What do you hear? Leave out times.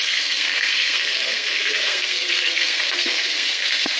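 Fish frying in hot oil: a steady sizzle with fine crackles.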